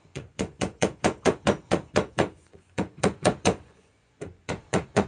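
A mallet striking a fork seal driver, knocking a new fork seal down into a motorcycle fork leg. The blows come quickly, about four or five a second, in three runs with short pauses between them.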